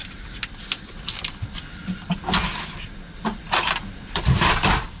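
Handling noises: the foil wrapper of a block of butter crinkling as it is unwrapped, and a kitchen drawer of cutlery sliding open, in a string of short clicks and rustles. A pair of knocks near the end is the loudest.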